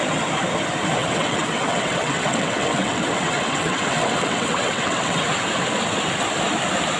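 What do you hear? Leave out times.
Rushing white water of a rocky waterfall cascade, a loud steady rush.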